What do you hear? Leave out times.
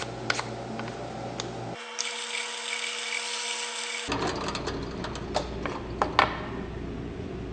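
Drill press running with a faint steady hum while a half-inch brad-point bit bores into plywood, with scattered sharp clicks and ticks from the cut.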